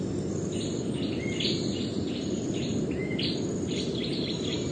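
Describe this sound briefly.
Outdoor ambience: small birds chirping repeatedly over steady background noise.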